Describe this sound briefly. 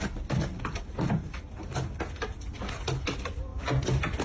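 Cats fighting at close quarters: an irregular run of scuffling knocks and clicks as their bodies and claws hit the wooden cage and floor.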